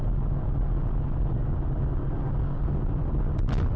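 Loud steady road and engine rumble of a moving car as picked up by a dashcam inside the cabin, with a few sharp clicks near the end.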